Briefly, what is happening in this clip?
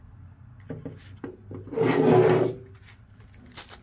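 Unboxing handling noise: a drawstring fabric pouch being pulled shut, a small plastic bag crinkling between the fingers, and items shifting in a cardboard box with tissue paper, in scattered rustles and light knocks.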